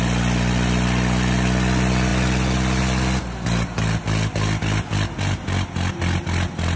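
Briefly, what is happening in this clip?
Diesel engines of two farm tractors, a Swaraj 855 FE and a John Deere, running at full throttle under heavy load as they pull against each other on a chain in a tug-of-war, a steady labouring drone.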